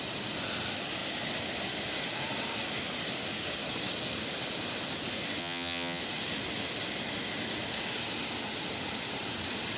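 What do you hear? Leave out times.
Steady, loud roar of a waterfall heard close up, a dense even rush of falling water.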